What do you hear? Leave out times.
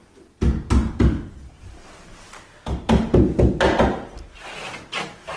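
Repeated dull thuds and scraping as a carpet edge is worked and tucked against the baseboard with hand tools, in several quick clusters of blows.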